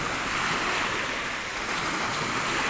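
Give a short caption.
Small sea waves washing up and breaking in foam on a shallow shore.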